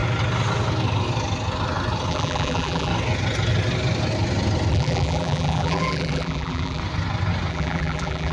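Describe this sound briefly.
Heavy diesel earthmoving machinery running hard.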